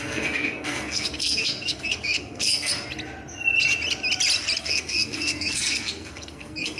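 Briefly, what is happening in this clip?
A 17-day-old lovebird chick giving its begging calls: short high chirps repeated in quick bursts, with brief pauses in between.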